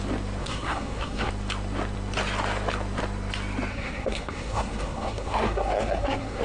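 Ice blocks dusted with matcha and milk powder crunching as they are bitten and chewed close to the microphone, a steady run of short crisp crunches and crackles, with a louder cluster of crunches about five seconds in.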